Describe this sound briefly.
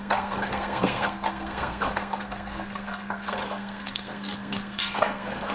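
Metal ladle clinking and scraping in a large metal pot of crab curry, with crab shells knocking against the pot and a steel bowl. Irregular clatters come throughout over a steady low hum.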